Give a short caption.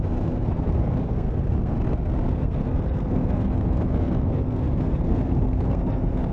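Ural sidecar motorcycle's flat-twin engine running under steady load at highway speed, its note creeping slowly higher as the outfit accelerates, under heavy wind noise on the microphone.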